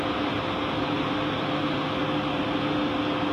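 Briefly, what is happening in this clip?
Steady machine hum with an even hiss, unchanging throughout.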